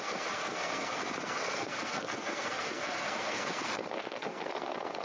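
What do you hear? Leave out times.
Steady rushing of wind on the microphone mixed with road noise, moving along with a group of cyclists, with a faint steady hum running through it at times.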